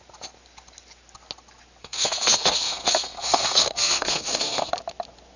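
Handling noise: a few faint clicks, then about two seconds in a loud rustling and clattering that goes on for around three seconds, full of small sharp clicks, before dying away.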